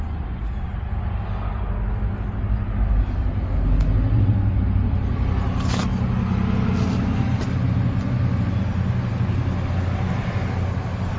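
Porsche 911's air-cooled flat-six engine idling steadily, swelling a little about three and a half seconds in, with a few light clicks later.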